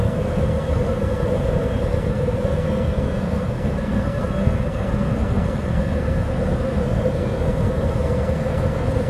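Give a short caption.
Helicopter in steady flight, heard from inside the cabin: engine and rotor running as a loud, even low rumble with a steady hum and thin whining tones above it.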